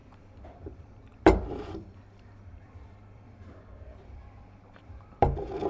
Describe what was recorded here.
Inside the cafeteria in Baltimarket(Baltijaam). Sounds of myself and other customers eating. (jaak sova)